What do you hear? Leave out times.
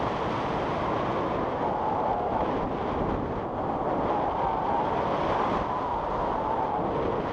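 Airflow rushing and buffeting over an action camera's microphone during a tandem paraglider flight, a loud, steady roar with a faint whistle wavering up and down in pitch.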